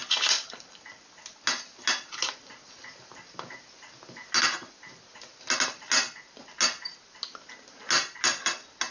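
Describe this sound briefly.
Irregular small metallic clicks and clinks as calculator pinwheels are worked one at a time onto a shaft and handled on a metal tray. The clicks come singly and in quick little clusters.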